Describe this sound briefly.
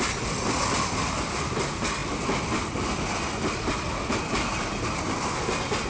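Freight train of open coal wagons rolling slowly past behind a PKP ET22 electric locomotive, the wheels running over the rails.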